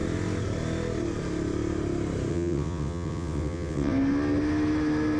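KTM RC's single-cylinder engine running under way, its revs rising and falling, then held steady for about two seconds near the end.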